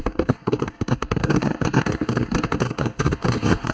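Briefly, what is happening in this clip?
A 1000-cracker firecracker string packed inside a DVD player going off as a rapid, continuous crackle of bangs.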